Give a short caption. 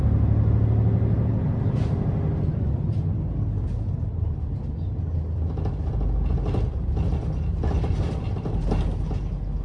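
Cabin noise of a city bus on the move.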